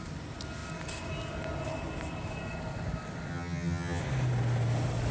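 A road vehicle driving past: a low engine rumble that grows louder and peaks about three and a half to four and a half seconds in.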